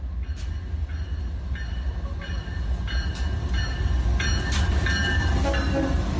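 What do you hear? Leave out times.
BNSF freight train passing close by.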